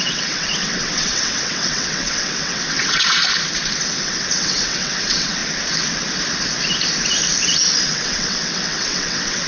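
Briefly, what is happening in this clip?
Swamp ambience.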